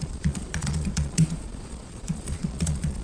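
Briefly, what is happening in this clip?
Typing on a computer keyboard: irregular runs of quick key clicks.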